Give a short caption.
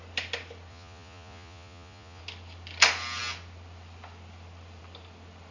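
HO scale model train running on its track: a pair of sharp clicks.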